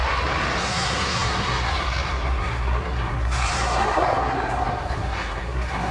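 Simulated subway train of a theme-park earthquake ride, with a loud, steady low rumble and rattle of the moving car. A held horn-like tone sounds for about a second a little past halfway.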